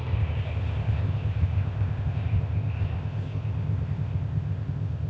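Snowmobile engine idling steadily, a low even drone with a fast regular pulse.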